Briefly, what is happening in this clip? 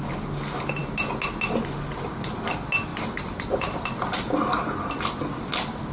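Chopsticks clicking and scraping against ceramic bowls and a plate during a meal: many small, irregular taps and clinks.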